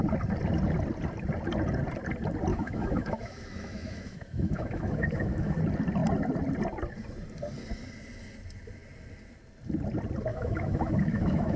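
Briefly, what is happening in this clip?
Scuba diver breathing through a regulator underwater.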